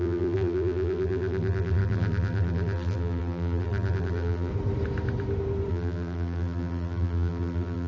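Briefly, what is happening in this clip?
Beko washing machine running with water in its drum: a steady low hum and a whine that slowly rises in pitch.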